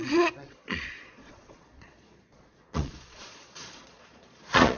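Plastic-wrapped machine parts being handled and set down: packaging rustles, with two short sharp knocks, one about three seconds in and a louder one near the end.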